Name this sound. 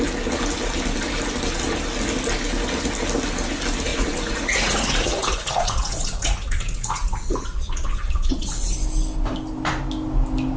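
water tap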